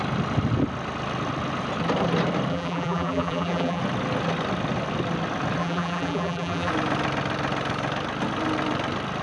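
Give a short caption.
Ford 445 loader tractor's three-cylinder diesel engine running steadily as the tractor drives about and works its front loader.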